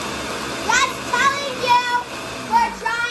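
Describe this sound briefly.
Countertop blender switched on, blending a milkshake of ice cream, Oreos, cereal and sour cream.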